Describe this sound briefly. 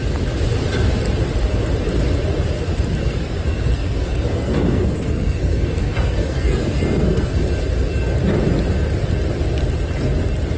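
Freight train of autorack cars rolling past at close range: a steady low rumble of wheels on rail, with a few faint knocks.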